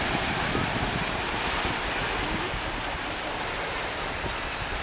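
Surf breaking and washing up the shore in a steady rush, with wind rumbling on the microphone.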